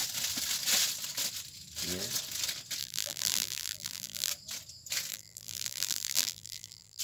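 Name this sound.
aluminium foil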